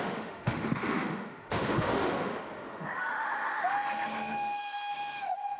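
Three loud bangs about a second apart, each ringing out as it fades. A little over two and a half seconds in, a held chord of several steady high tones starts, like a whistle.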